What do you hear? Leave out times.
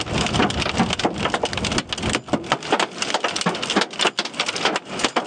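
Hailstones pelting a car, heard from inside the cabin: a dense, irregular clatter of hard hits over a steady wash of storm noise.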